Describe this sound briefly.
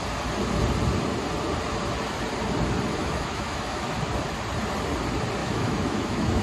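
Superior Sidetrac 700 touch-free car wash running, a loud, steady rush of spraying water or drying air over the car.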